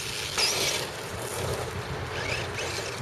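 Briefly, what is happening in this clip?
Electric motor and gearing of a Thunder Tiger Jackal 1/10-scale 4WD RC buggy whining, rising and falling in pitch as it is driven up a loose dirt slope, with a steady low hum underneath.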